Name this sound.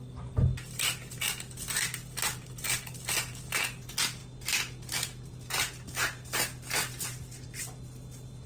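spice jar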